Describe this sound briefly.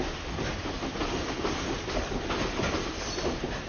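Train running on the rails: the steady rumble and clatter of passenger coach wheels over the track.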